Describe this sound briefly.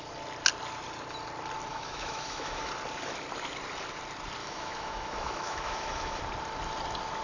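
Small waves lapping and splashing against the rocks of a stone jetty, over the steady hum of a portable generator running.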